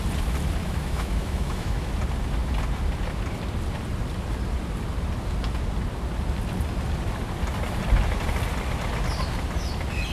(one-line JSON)
{"title": "Kinmen County, Taiwan - Next to bamboo", "date": "2014-11-04 16:18:00", "description": "Birds singing, Wind, Next to bamboo\nZoom H2n MS+XY", "latitude": "24.44", "longitude": "118.43", "altitude": "27", "timezone": "Asia/Taipei"}